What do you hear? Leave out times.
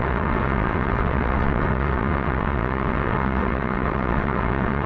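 Steady cabin noise of a Hyundai Avante AD (Elantra) at expressway speed: tyre and road roar with a low engine hum.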